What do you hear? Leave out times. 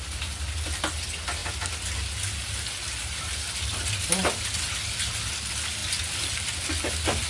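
Razor knife slitting and scraping the jacket of a flat drop fiber cable to free its copper tracer wire: scattered short scrapes and clicks over a steady hiss.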